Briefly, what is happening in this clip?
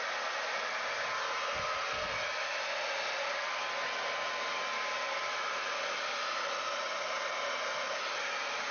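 A couple of clicks.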